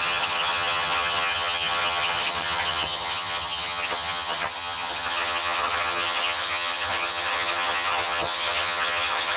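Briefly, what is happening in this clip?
Chicken pieces and sliced onion sizzling steadily in hot olive oil in a pot on high heat.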